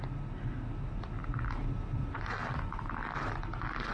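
Footsteps crunching on cold packed snow, starting up about two seconds in at roughly two steps a second, over a steady low rumble.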